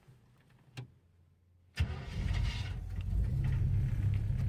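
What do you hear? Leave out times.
1954 Mercury's engine starting: a few clicks.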